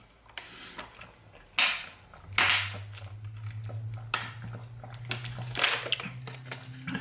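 Thin plastic water bottle crackling sharply, several times, as it is gripped and squeezed while someone drinks from it.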